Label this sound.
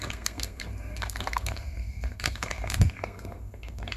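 plastic wrapper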